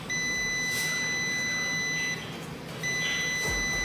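UNI-T UT61E+ multimeter's continuity beeper giving a steady high beep for about two seconds, stopping, then beeping again about three seconds in. Each beep signals continuity: the probes are across a near-zero-resistance path, which the meter reads as 0.06.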